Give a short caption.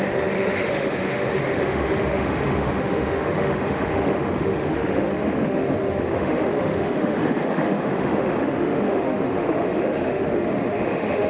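Freight train of autorack cars rolling past steadily: a continuous loud rumble and rattle of steel wheels on rail, with faint steady ringing tones over it.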